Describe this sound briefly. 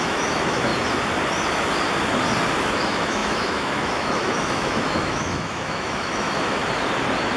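Steady wash of road traffic and wind noise.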